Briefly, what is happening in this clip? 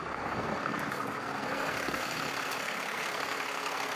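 The engine of a 1999 Ford F-Series mechanics truck idling steadily, heard up close with the hood open, its cooling fan and belts turning.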